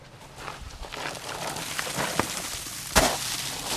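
Shoes scraping and sliding down a dusty rock face with loose grit crunching, then a sharp thud of a landing about three seconds in.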